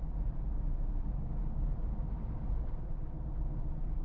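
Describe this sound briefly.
Inside the cabin of a 2018 Jeep Wrangler Sahara at highway speed: steady road and wind noise over a low engine drone.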